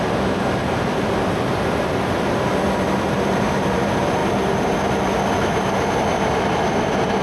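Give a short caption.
E7-series Shinkansen train pulling slowly into a covered station platform, a steady running rumble that swells a little as the cars pass.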